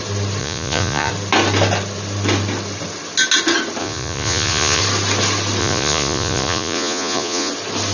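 Tomato-and-yoghurt gravy sizzling in a metal pot while a wooden spatula stirs it, with knocks and scrapes against the pot in the first half and the sizzle louder from about halfway. A steady low hum runs underneath.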